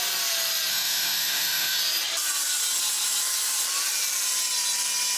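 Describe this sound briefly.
Angle grinder with an abrasive disc grinding the metal sliding jaw bar of a Dawn 5SP vice.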